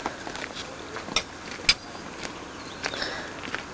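Low steady hiss with a few scattered sharp clicks and light scuffs.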